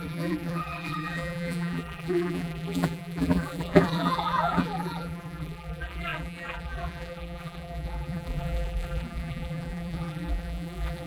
Zhongzheng St., 羅東鎮仁和里 - traditional market
Traffic Sound, walking in the traditional market
Sony PCM D50+ Soundman OKM II
Yilan County, Taiwan, 27 July 2014, 10:33